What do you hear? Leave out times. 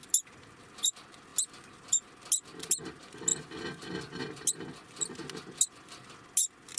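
Degu giving its alarm call.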